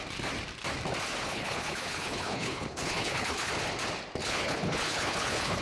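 Firecrackers packed inside a burning Ravana effigy going off in a dense, continuous crackling barrage of rapid bangs, easing briefly a few times.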